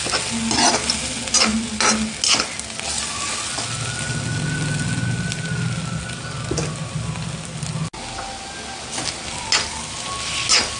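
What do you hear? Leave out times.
Egg and onions frying in a pan with a steady sizzle, while a metal spatula clacks and scrapes against the pan, chopping and stirring the egg into crumbles.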